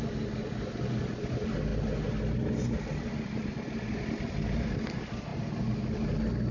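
Jeep Grand Cherokee engine pulling the SUV slowly over off-road ground: a low, steady rumble that swells under throttle about one and a half seconds in and again near the end.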